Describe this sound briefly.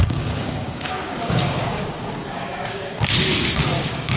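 Basketballs bouncing on a hardwood gym floor: irregular thuds throughout, with no steady rhythm. Indistinct voices of players talking underneath.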